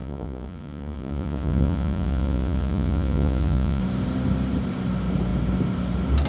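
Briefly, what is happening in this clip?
Hydraulic excavator's diesel engine running steadily while its hydraulics close a CAT two-shell clamshell grab.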